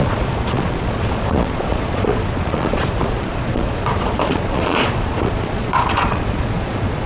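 Footsteps on pavement, a soft knock every second or so, then a louder scuff and rustle about five seconds in and two shorter ones a second later as a person sits down on concrete steps.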